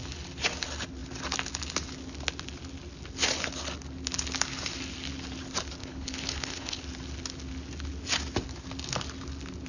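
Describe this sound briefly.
Hands stretching, tearing apart and squeezing a thick, fluffy slime: quiet crackling and soft tearing as the strands pull apart, coming in irregular bursts.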